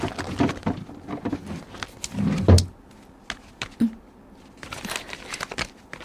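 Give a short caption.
Bedding being handled: a quilted blanket and pillows rustling and flapping as a bed is made.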